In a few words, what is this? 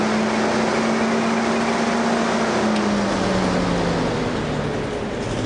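motor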